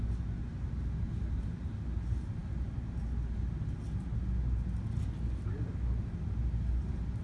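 Steady low background rumble of room noise, with faint voices in the background; the knife working through the fish is not clearly heard.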